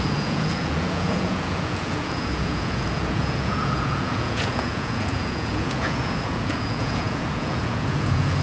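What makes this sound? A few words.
traffic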